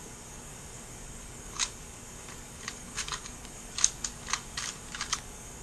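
3x3 Rubik's cube being turned by hand: a quick, irregular run of light plastic clicks as its layers are rotated, starting about two seconds in and stopping shortly before the end.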